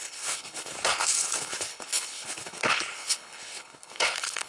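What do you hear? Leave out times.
A heavy forged felling axe.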